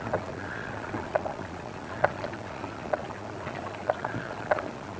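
Water lapping against a pedal boat's hull: short, light slaps about once a second over a faint steady hiss.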